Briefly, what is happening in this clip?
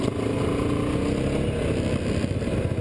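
ATV (quad) engine running, heard from onboard the machine as it rides a rough dirt trail, its note rising and falling with the throttle.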